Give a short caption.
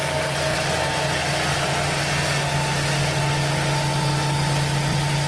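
Palesse GS12 combine harvester at work.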